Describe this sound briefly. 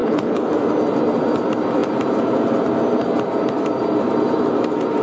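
O gauge three-rail model coal train rolling past, its hopper cars' metal wheels giving a steady rumble on the track, with light scattered clicks.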